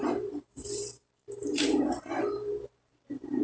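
Plastic shrink-wrap on a calendar crinkling and rustling as it is handled, in several short bursts with brief gaps and a sharp crackle about one and a half seconds in.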